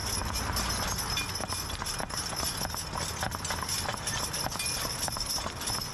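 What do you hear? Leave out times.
Hooves of a team of two Belgian draft horses clip-clopping on asphalt at a walk while pulling a rig.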